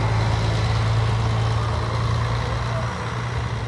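City bus diesel engine driving off, a steady low engine drone that slowly fades as the bus moves away.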